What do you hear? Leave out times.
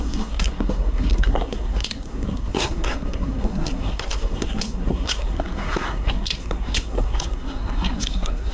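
Close-miked eating of soft spicy tofu and rice: chewing with many short wet mouth clicks and smacks. A steady low hum runs underneath.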